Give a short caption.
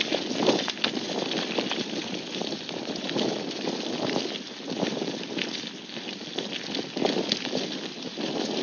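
Bicycle rolling along a forest track behind two pulling Alaskan Malamutes: steady rolling and rattling noise with frequent small clicks and knocks.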